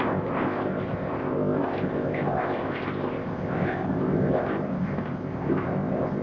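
Dassault Rafale C fighter jet's twin Snecma M88 turbofans, a loud, steady jet noise as the aircraft flies a high-g display manoeuvre overhead.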